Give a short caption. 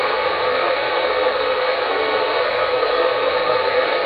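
Uniden Bearcat 980SSB CB radio receiving on channel 38 sideband with no one transmitting: a steady hiss of band noise with a few faint, steady whistling tones.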